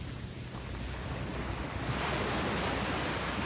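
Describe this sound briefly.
Ocean surf breaking and washing up a sandy beach.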